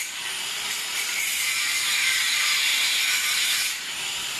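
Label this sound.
angle grinder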